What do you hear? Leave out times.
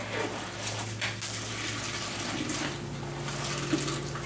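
Handling noises at a small plastic washing machine: scattered sharp plastic knocks and clatters and short rustles as wet material is lifted out of the tub into a plastic bowl, over a low steady hum.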